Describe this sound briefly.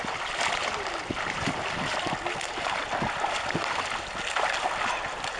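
Swimmers splashing as they kick and stroke through pool water, in short irregular splashes, with faint voices in the background.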